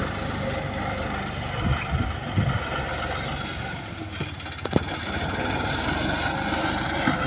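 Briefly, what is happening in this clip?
John Deere tractor's diesel engine running steadily under load as it pulls a disc plough through dry field soil, with scattered knocks.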